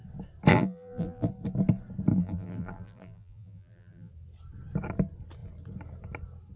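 Clicks, knocks and rustles of an airsoft player shifting through dry undergrowth and handling a rifle, with one sharp crack followed by a brief ringing tone about half a second in.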